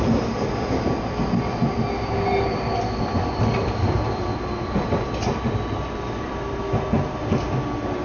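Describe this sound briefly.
Tobu Noda Line electric commuter train running, heard from inside the carriage: a steady rumble of wheels and running gear with a constant whine, and scattered clacks over rail joints.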